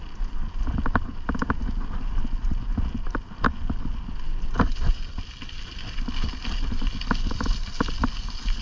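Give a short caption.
Wind rushing over the microphone of a camera on a bicycle ride, with the bike rattling and knocking over bumps at irregular intervals.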